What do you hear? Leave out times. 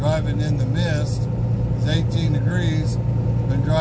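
Steady low drone of a semi truck's engine and road noise inside the cab while driving on the highway, with a person's voice talking on and off over it.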